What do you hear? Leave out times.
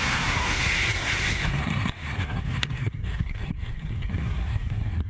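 Freefall wind roaring over the microphone.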